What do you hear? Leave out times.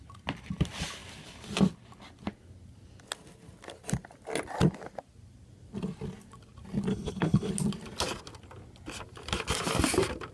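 Close-up eating sounds: chewing and mouth noises with scattered sharp clicks and scrapes of a fork against a plate and bowl.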